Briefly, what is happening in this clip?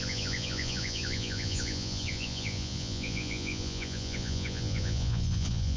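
Outdoor ambience of birds chirping in quick series of short falling notes, over a steady high insect buzz.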